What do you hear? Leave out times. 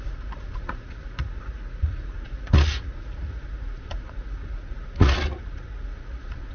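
Parts of an electric bed linear actuator being fitted together by hand, giving several sharp knocks.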